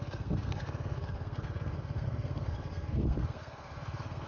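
Small motorcycle engine running while being ridden, a fast, steady low pulsing; the engine note eases off about three and a half seconds in.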